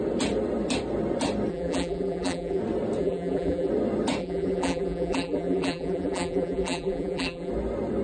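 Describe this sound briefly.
A hand hammer strikes a hot gomai billet of wrought iron, nickel and 1095 steel on a steel anvil.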